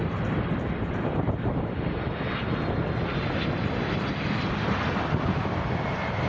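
Boeing 767-300 airliner's twin jet engines running at approach power as it passes close by just above the runway before touchdown: a steady rushing jet noise with a faint high whine in the middle.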